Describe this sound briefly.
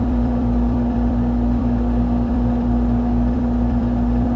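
A steady, unchanging hum with one strong low tone over a faint hiss, like a running motor or an electrical appliance.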